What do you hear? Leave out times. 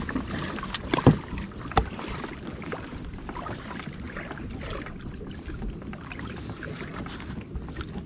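Water lapping and sloshing against a kayak hull, with a few short knocks scattered through it.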